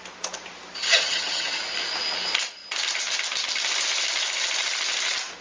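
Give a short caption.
Sharp metallic clicks and taps as intake manifold bolts and a socket are fitted.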